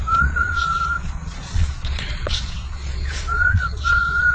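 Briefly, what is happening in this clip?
A person whistling four steady, level notes, one of them short and the last a little lower, over a low rumble.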